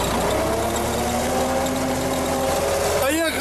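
Tractor engine running steadily, heard from inside the cab on the move: a low drone with a steady higher whine over it.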